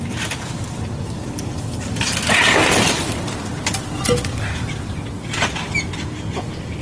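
A terracotta saucer being handled and set down on straw: a short rustling scrape about two seconds in, then a sharp clink, with scattered small clicks and hens clucking faintly.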